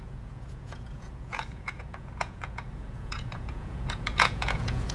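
Light, irregular clicks and taps of plastic toy parts as fingers work the small lever and lift platform of a Magforce control tower playset.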